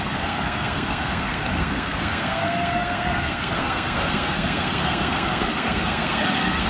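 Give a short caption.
Steady wash of surf breaking on the shore, with indistinct voices in the background.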